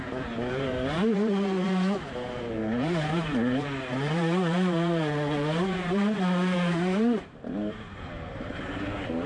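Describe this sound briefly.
Two-stroke motocross bike engine, heard close up from the bike as it is ridden, revving up and down with the throttle and gear changes in a constant rise and fall of pitch.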